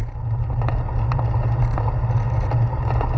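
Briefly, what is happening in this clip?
Road and wind noise picked up by a handlebar-mounted GoPro Hero 4 on a moving bicycle: a loud, steady low rumble with frequent small knocks and rattles as the wheels roll over bumps in the street.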